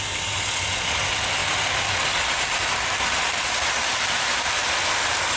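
OO gauge model City class steam locomotive and its coaches running on the track, a steady whirring hiss of motor and wheels on rail that grows slowly louder.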